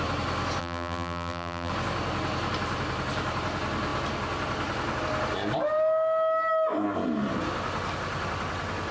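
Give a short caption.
Cattle lowing in a dairy shed.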